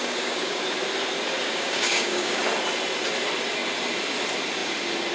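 Loaded JNR Chiki 5500 rail-carrying flatcars rolling slowly past, a steady rumble and hiss of wheels on track, with one brief sharper noise about two seconds in.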